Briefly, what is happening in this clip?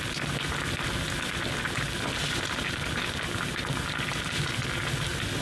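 Soup bubbling at a steady boil in a pot on an electric hob, a continuous crackling hiss.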